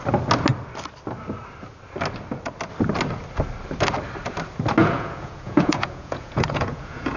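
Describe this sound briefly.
Irregular scuffing footsteps and knocks of someone climbing narrow stone stairs, mixed with rustling from a handheld camera. A few of the knocks are sharper than the rest.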